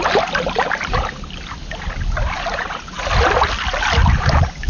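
Small lake waves lapping and splashing at the waterline right at the microphone, in irregular washes, with a deeper surge about four seconds in.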